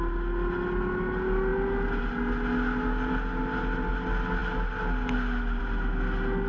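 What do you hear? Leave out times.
Zero SR electric motorcycle's motor whining while riding.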